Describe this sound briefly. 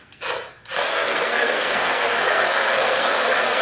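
Small electric motor and gears of a remote-control toy robot whirring steadily as it drives across a hardwood floor.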